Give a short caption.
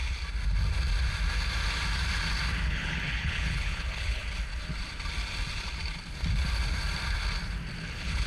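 Wind buffeting an action camera's microphone as it skis downhill, over a steady hiss and scrape of skis sliding on groomed and wind-packed snow. The sound swells and eases with the turns.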